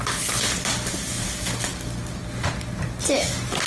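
Plastic pouch of chia seeds crinkling and rustling as it is tipped over a blender jar, with a few sharp clicks, over a low steady hum.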